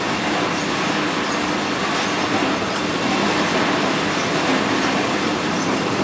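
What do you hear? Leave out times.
Garlic-head sorting machine running, with a steady mechanical clatter of garlic bulbs rattling over its rollers and perforated sorting screens.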